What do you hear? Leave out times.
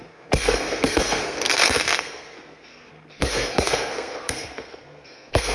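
Consumer aerial firework cake firing.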